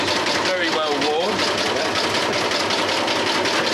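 Electric maggot shaker (a vibrating riddle) running, giving a steady, even mechanical vibration as it shakes maggots and sawdust to clean them.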